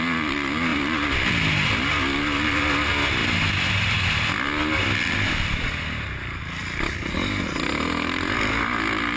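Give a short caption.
Motocross dirt bike engine revving up and down repeatedly as the rider works the throttle around the track, heard from the rider's helmet camera.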